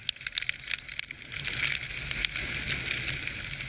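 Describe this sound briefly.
Quad bike (ATV) engine running while riding over snowy, rough ground, with steady noise and many small clicks over it on the onboard camera's microphone.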